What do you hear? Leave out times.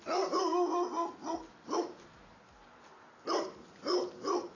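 A dog barking in two bursts.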